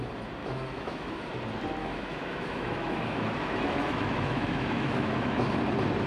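DB Class 218 diesel-hydraulic locomotive hauling a train of passenger coaches, approaching and passing close by. Its engine running and the wheels on the rails grow steadily louder as it nears.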